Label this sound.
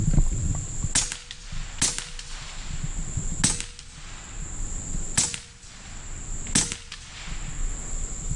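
air rifle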